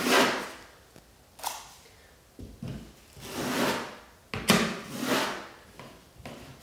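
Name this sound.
drywall knife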